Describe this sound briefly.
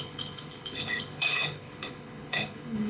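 A steel spoon clinking against a dish: a quick run of light clinks and taps.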